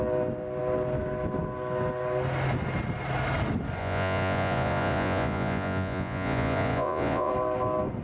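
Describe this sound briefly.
Semi-truck air horns sounding a multi-note chord over truck engine noise.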